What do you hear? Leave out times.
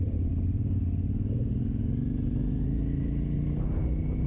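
KTM 950 Super Enduro's V-twin engine running under way, its revs rising and falling as the rider accelerates, shifts and rolls off. A clattering rattle runs along with it.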